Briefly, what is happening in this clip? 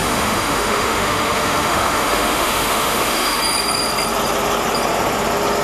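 High Speed Train with Class 43 diesel power cars running along the platform: steady engine and rail noise.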